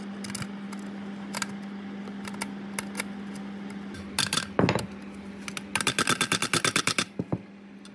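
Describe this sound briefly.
Small metal clicks, taps and light clatter as the parts of a spring dial scale's mechanism are fitted into its steel housing by hand and screwdriver.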